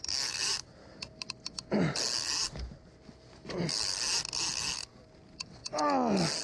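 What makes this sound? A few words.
fishing reel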